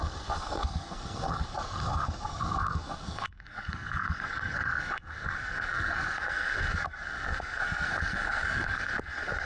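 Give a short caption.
Wind buffeting the microphone of a camera carried by a runner in heavy rain, a rough low rumble, with raindrops hitting the camera as scattered sharp ticks.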